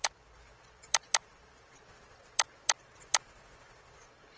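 Six faint, sharp clicks at uneven intervals, made by handwriting strokes on a computer drawing screen.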